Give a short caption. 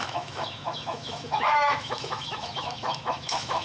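Chickens clucking on and off.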